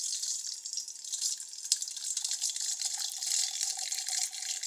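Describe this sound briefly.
Water poured from a glass bowl into a stainless steel bowl, splashing against the metal.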